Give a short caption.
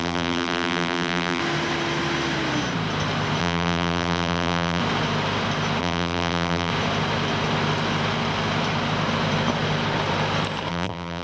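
The TSE DPT-60 drum puller's 100 HP water-cooled diesel engine running steadily.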